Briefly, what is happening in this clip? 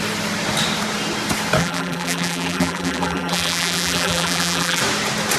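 Cardboard shipping boxes being handled at a packing table: a few light knocks.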